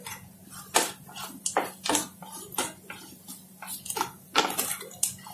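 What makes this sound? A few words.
spatula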